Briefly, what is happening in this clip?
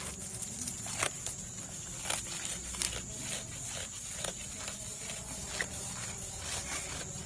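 Goat chewing and tearing at fresh awar-awar leaves and stems, with irregular crunching, snapping and leaf rustling.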